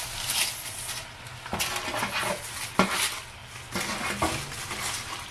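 Roasted broccoli being scraped off a foil-lined baking sheet into a cast-iron skillet with a spatula: aluminium foil crinkling, with a handful of short scrapes and light knocks of the utensil against the foil and pan.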